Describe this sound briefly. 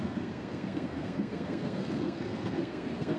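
Freight train's tank cars and covered hoppers rolling past close below, steel wheels on rail making a steady rumble, with scattered clicks as the wheels cross the joints.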